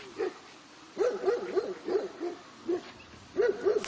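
A dog barking in quick runs of short barks, with a single sharp click near the end.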